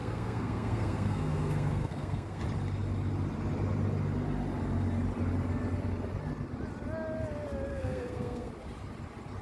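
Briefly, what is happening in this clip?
JCB telescopic handler's diesel engine running as the machine drives about, its note rising and falling with the throttle.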